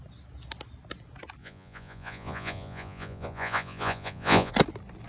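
Plastic toy packaging crinkling and crackling as it is handled and pulled open by hand. The crackles are sparse at first, then come thicker and louder, peaking about four and a half seconds in.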